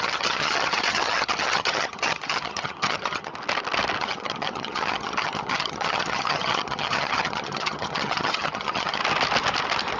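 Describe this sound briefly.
Lime rental electric kick scooter riding over city pavement, with dense rattling and clicking throughout.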